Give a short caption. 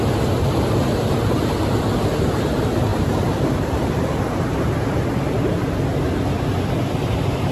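Mountain stream rushing over and between granite boulders.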